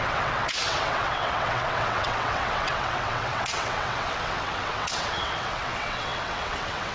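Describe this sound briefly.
Steady outdoor rushing noise.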